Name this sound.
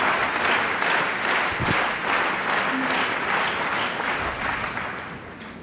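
crowd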